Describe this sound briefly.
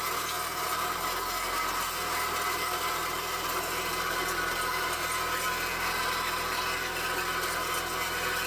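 Mahindra eMax compact tractor's diesel engine running steadily.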